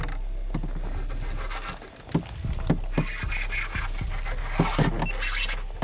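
Daiwa Exceler 3000 spinning reel clicking and grinding in irregular ticks while a hooked fish is fought on a float rig right after the bobber went down, over a low steady rumble.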